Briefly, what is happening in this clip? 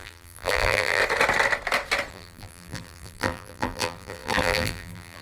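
Irregular knocks, clicks and scraping of a toilet fill valve being handled and worked loose inside an empty porcelain tank.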